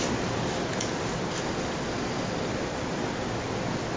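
Bone folder drawn along the groove of a scoring board, pressing a score line into cardstock: faint scraping with a light click about a second in, over a steady hiss.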